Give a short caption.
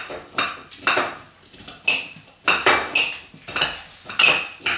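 Kitchen knives chopping on cutting boards.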